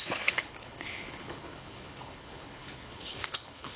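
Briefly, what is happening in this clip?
Short, faint rasping strokes of an adhesive tape runner being drawn over paper, mixed with paper and sticker-sheet handling.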